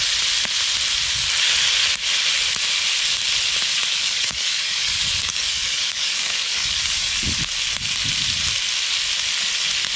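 Chunks of moose meat frying in fat in a skillet over a campfire: a steady sizzle with a few sharp pops.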